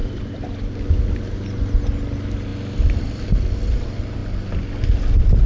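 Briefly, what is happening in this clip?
Steady hum of a fishing boat's motor with low wind rumble on the microphone.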